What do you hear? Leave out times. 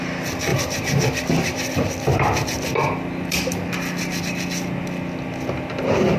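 Fingers handling a small earring piece, making faint rubbing and handling noise over a steady low hum.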